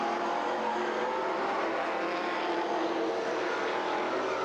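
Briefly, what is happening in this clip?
Several stock-car engines running hard on a short oval as cars spin out in a turn.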